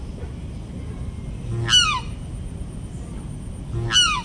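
Black swan calling twice, about two seconds apart; each call is short and high and slides down in pitch.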